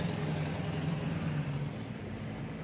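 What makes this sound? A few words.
motorcycle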